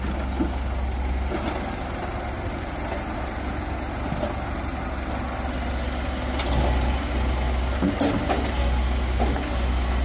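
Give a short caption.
Diesel engines of a Komatsu hydraulic excavator and a Mahindra 575 DI tractor running with a steady low rumble. Several sharp clanks and thuds come from the excavator bucket digging and dumping soil into the tractor trolley.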